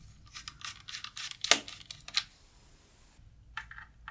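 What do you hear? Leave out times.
Small Phillips screwdriver loosening the M2.5 captive screws of a Dell Latitude 5411's metal base cover: faint scratching and light clicks of the bit turning in the screw heads, with a handful of sharper clicks and brief squeaks.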